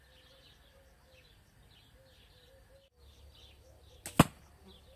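An arrow from a homemade 44-inch fiberglass bow strikes a target of layered carpet and high-density foam with a single sharp hit, about three-quarters of the way through, a smaller sound just before it. Faint bird chirps throughout.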